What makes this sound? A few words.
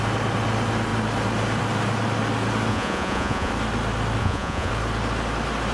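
boat engine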